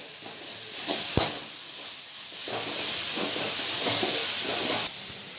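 Chopped onions and green chillies sizzling in hot oil in a metal kadai while a spatula stirs and scrapes them, with one sharp knock about one and a half seconds in. The sizzle swells in the second half, then drops away suddenly near the end.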